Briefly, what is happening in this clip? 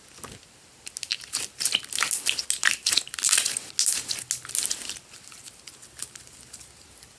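Pink slime being peeled and pulled out of a plastic tub.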